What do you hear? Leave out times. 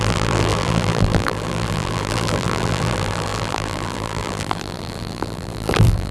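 A vintage sedan drives up.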